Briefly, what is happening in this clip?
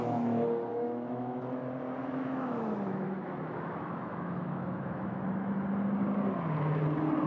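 Fire truck siren wailing in long rising and falling sweeps.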